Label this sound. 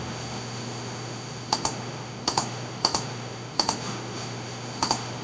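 computer mouse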